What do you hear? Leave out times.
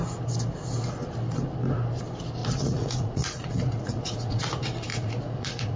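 A square of origami paper rustling and scraping under fingers as it is folded and the creases are pressed flat, in scattered short strokes.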